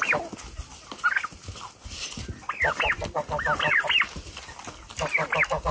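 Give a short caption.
A flock of young turkey poults calling as they feed.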